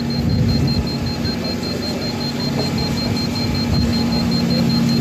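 Handheld electromagnetic radiation tester sounding its alarm: a high-pitched beep repeating rapidly and without a break over a low steady hum. The alarm signals a reading above the meter's threshold, which the user takes for harmful radiation.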